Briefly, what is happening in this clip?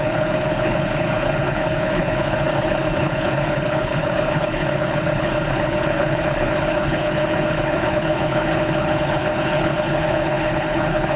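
Retired NASCAR stock car's engine running hard and steady at high cruising speed, its note holding one constant pitch, with road and wind noise underneath.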